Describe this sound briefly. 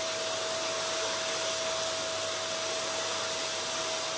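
Tacklife PVC01A wet and dry vacuum cleaner running on suction, pretty loud: a steady rush of air with one steady whine from the motor.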